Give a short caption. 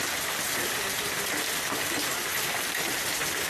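Small hail and rain falling steadily: an even hiss dotted with sharp ticks of hailstones striking the ground.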